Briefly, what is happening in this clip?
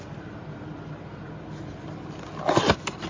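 Plastic shrink wrap crinkling and tearing as it is stripped off a cardboard trading-card blaster box, and the box being handled and its flaps opened.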